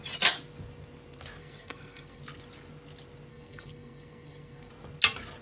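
Metal ladle stirring and scooping soup in a small hammered saucepan: liquid sloshing and dripping with small scrapes and clicks. There is a clank about half a second in, and a sharp clink of the ladle against the pan about five seconds in, over a faint steady hum.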